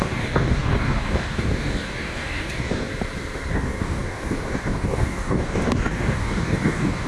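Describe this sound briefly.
Wind buffeting the microphone high on top of a grain bin, with a steady low machine hum underneath.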